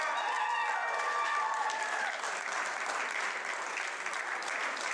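Crowd applauding, with voices shouting over the clapping for the first couple of seconds before it settles into steady applause.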